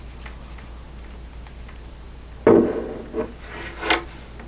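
Handling noise from a Baofeng UV-5R handheld radio: faint clicks as its rubber duck antenna is screwed on, then a sharp knock against the wooden desk a little past halfway, followed by two softer knocks.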